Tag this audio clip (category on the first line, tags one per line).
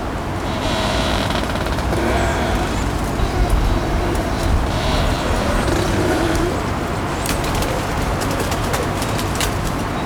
Soundscapes > Urban
traffic
residential
Field
recording
ambience
birds